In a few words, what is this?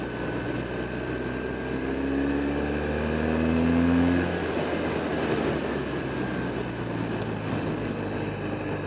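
motorcycle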